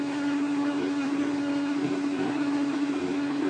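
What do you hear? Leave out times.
Water well drilling rig's machinery running steadily under load while drilling, a constant engine drone holding one pitch throughout.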